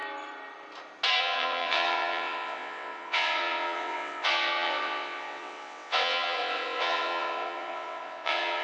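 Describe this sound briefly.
Church bells of the San Martino bell tower in Tribano ringing a continuous peal.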